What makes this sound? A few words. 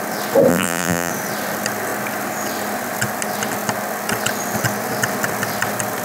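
computer keyboard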